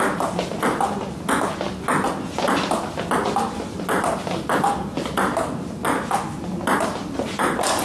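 Table tennis rally: the ball clicks off the bats and the table in a quick, even run of about three hits a second.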